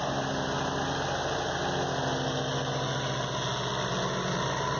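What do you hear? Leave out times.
Vermeer SC292 stump grinder's engine running steadily as the machine grinds out a large cottonwood root.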